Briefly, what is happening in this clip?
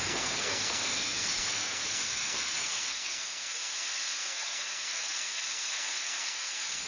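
Narrow-gauge steam locomotive letting off steam.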